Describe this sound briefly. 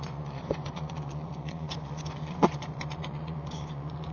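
Ratchet wrench on a long extension clicking in quick, uneven runs as the throttle body bolts are run down.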